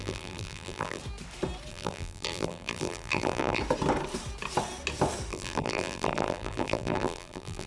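A wooden spatula stirring chopped strawberries with flour and orange juice in a stainless steel mixing bowl: irregular wet scrapes and clicks against the bowl, busiest in the middle stretch.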